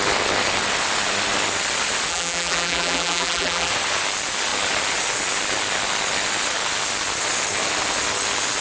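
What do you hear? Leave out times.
Ultrasonic cleaner running, its water bath cavitating: a steady hiss with a faint low hum underneath.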